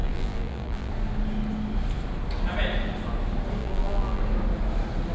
新竹轉運站, Hsinchu City - At the bus transfer station
At the bus transfer station, Traffic sound